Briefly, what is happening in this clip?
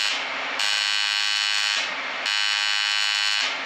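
AC TIG welding arc on aluminum, from an Everlast POWERTIG 255EXT run at its full 255 amps, buzzing loudly with many overtones.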